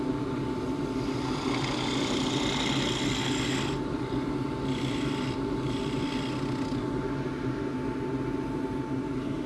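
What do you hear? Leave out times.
Wood lathe running steadily with a constant hum while a skew chisel cuts a spinning juniper spindle.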